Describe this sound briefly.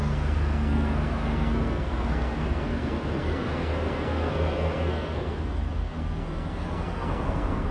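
Rush-hour city road traffic.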